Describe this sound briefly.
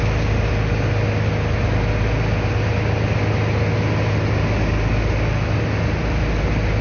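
Heavy engine of a sand dredger running steadily with a deep hum, under an even rush of water from hoses jetting onto wet sand in a barge's hold.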